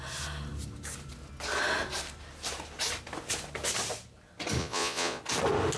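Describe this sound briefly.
Front door being unlocked and opened.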